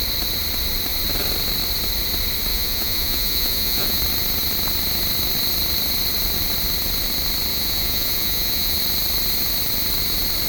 大流溪, 牡丹鄉台26線, Mudan Township - In the woods
In the woods, Cell phone interference signal, Sound of the waves, traffic sound, The sound of cicadas